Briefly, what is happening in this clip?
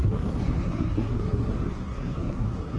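Wind buffeting the microphone of a camera carried on a moving bicycle: a loud, steady low rumble.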